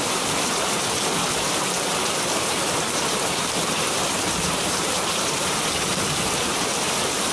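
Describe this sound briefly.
Steady rain falling: an even hiss of many small drops that holds at the same level throughout.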